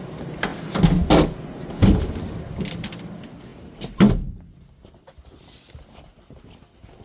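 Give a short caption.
Household movement noise: scattered knocks and footfalls.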